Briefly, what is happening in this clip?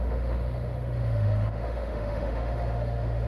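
Heavy earthmoving machinery running: a steady diesel rumble.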